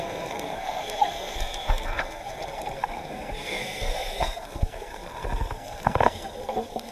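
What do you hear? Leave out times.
Muffled, steady water noise as heard underwater on a dive.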